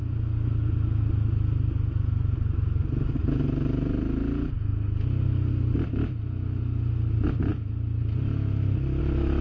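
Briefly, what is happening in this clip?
Yamaha Raptor 700R quad's single-cylinder engine and freshly repaired exhaust under way, the pitch climbing in each gear and dropping back at each shift or throttle lift, over and over.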